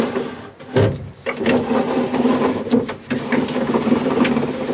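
A 1968 Mustang's quarter window glass being run along its track by the regulator, its new guide rollers and seal sliding in the channel with a steady mechanical rumble. There is a sharp click about a second in, where the movement stops briefly, and a few lighter clicks later.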